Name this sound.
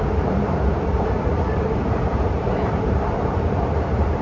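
traffic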